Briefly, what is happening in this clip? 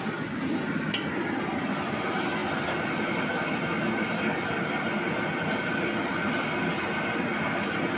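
Commercial high-pressure gas wok burner running with a steady rushing noise.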